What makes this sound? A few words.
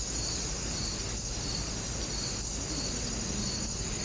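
insects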